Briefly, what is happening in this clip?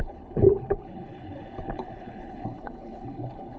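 Scuba diver breathing through a regulator underwater.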